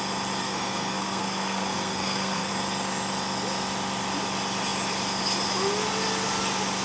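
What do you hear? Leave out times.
Small electric nebulizer compressor running with a steady, even hum while it delivers medicine as mist through a baby's face mask, treating the baby's cold and phlegm.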